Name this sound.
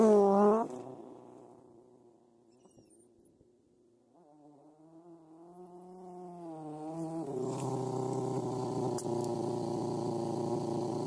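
motorcycle engine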